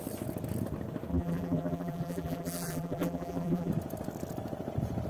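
A boat's engine running steadily at idle, a fast low throb with a steady hum. There is a sharp click about three seconds in.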